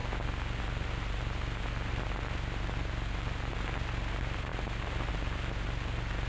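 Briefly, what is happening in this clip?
Steady hiss and low hum from an old cine film soundtrack, with faint scattered crackles and clicks.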